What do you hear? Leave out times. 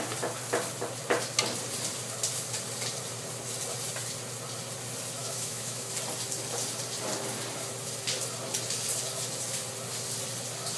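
Vegetables for escabeche (jalapeños, carrots, onion) sizzling in a large aluminium stockpot while a metal ladle stirs them, clanking and scraping against the pot.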